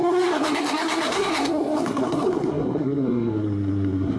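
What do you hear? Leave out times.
BMW E39 540i's 4.4-litre V8 blipped several times at a standstill through an aftermarket Remus exhaust. The note climbs quickly and falls back each time, with one long, slow drop to idle after the first rev.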